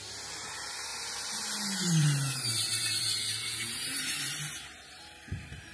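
A power tool whining at high pitch on the building site, its pitch wavering, stopping about four and a half seconds in; then two sharp knocks about half a second apart.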